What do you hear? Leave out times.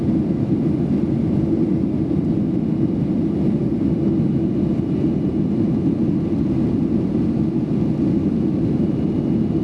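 Steady cabin noise of a Boeing 737-800 climbing after take-off: the low, even drone of its CFM56-7B jet engines and the airflow, heard from a window seat beside the wing.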